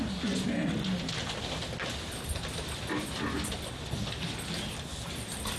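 Meeting-room lull: faint murmured voices and a few small knocks and rustles over a low steady room hum.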